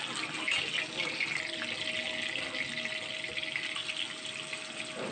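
Rohu fish steaks sizzling and crackling in hot oil in an iron kadai, with a metal spatula knocking against the pan about half a second in and again near the end as the pieces are turned.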